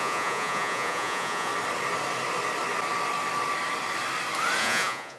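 Handheld hairdryer blowing steadily, then switched off near the end, its sound dying away after a brief rising whine.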